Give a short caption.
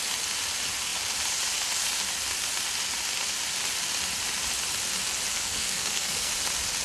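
Smash burger patties, potatoes, onions and bacon sizzling on a hot Blackstone flat-top griddle: a steady hiss of frying fat.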